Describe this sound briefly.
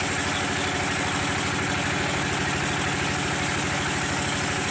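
Band sawmill running and sawing a teak log.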